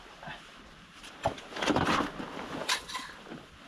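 A few sharp knocks and taps with rustling in between, the sharpest about one and a half seconds in and near three seconds.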